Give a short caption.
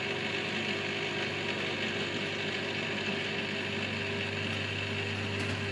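A steady mechanical hum with a constant low drone.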